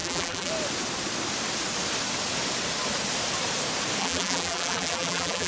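Steady rushing and splashing of a small waterfall tumbling over rocks.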